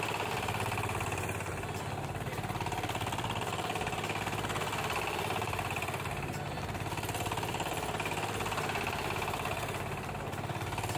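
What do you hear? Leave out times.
Single-cylinder Chinese diesel engine of a homemade boat tractor running steadily under load with a rapid, knocking chug as the tractor ploughs through deep paddy-field mud.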